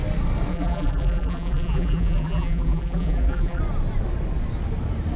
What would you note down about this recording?
Firecrackers and fireworks sound, whistle, Matsu Pilgrimage Procession